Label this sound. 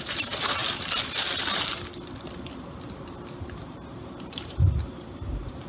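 plastic sheet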